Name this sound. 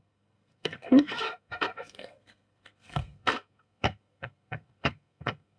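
handling noise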